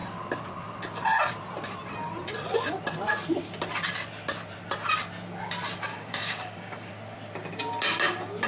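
A metal spatula scraping and clinking against a black kadai as the cooked food is scraped out into a steel bowl. It comes as irregular scrapes and knocks, loudest about a second in and again near the end.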